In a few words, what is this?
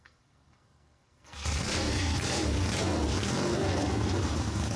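engine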